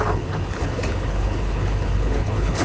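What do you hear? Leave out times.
Engines of a Tiara 27 sportfishing boat running steadily under way: a constant low drone with a noisy rush of water and air over it.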